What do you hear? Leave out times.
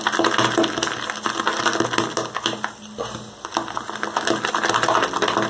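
Shaving brush whipping lather in a handmade ceramic shaving bowl: a fast, continuous wet crackling and squishing of foam as the bristles swirl against the bowl.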